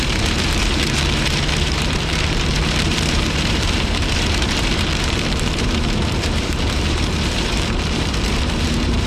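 Rain pelting a moving car's windshield and body, heard inside the cabin over a steady hum of tyres and engine.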